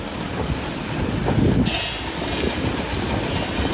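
Wind noise on the microphone over the steady rush of fire hose streams spraying water onto a burning car.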